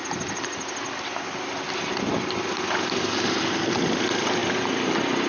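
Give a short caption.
A distant engine drone, growing gradually louder over a steady outdoor hiss.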